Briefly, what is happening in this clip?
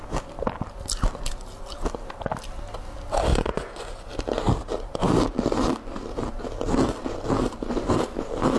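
A person biting and chewing a block of ice coated in matcha powder, with a continuous run of crisp crunches and crackles as the ice breaks between the teeth.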